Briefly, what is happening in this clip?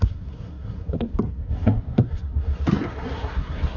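A fishing boat's engine running with a steady low hum, with scattered knocks and thumps on board.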